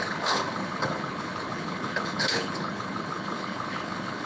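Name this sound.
garbage truck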